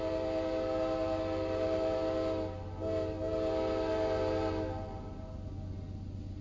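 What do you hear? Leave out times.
CSX freight locomotive's air horn sounding a chord as it approaches a grade crossing.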